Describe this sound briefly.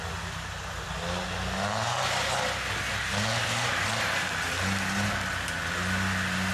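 Land Rover Discovery TD5's five-cylinder turbodiesel engine revving up and easing off repeatedly under off-road load.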